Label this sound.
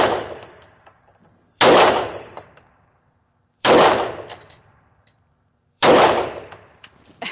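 pistol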